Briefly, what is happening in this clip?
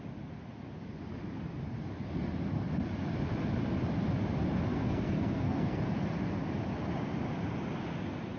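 Ocean surf.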